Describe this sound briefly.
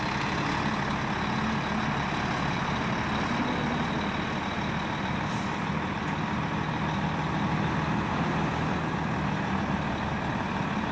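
Heavy rigid truck's diesel engine running as the three-axle lorry moves slowly past.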